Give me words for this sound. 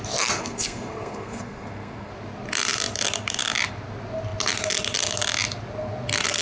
Soundscapes > Indoors
Clean scratch surface
just used sound of the teeth of the comb.